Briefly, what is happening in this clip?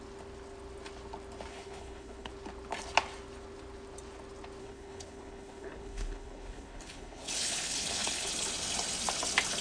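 Scattered light clicks and knocks of a knife and hands working chopped lettuce and tomatoes in a plastic container, over a steady hum.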